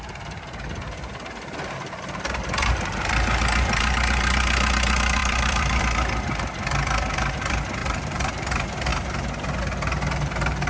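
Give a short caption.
Massey Ferguson 185 tractor's four-cylinder Perkins diesel running.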